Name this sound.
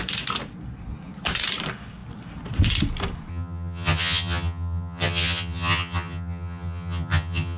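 torque wrench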